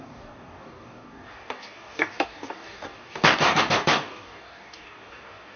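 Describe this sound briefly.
Knocking on a front door: a quick run of about half a dozen loud raps, after a few lighter scattered taps and clicks.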